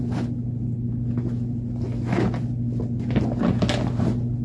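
Soft handling noises: a few light knocks and rustles as craft bags and a paper pattern are sorted through, over a steady low hum.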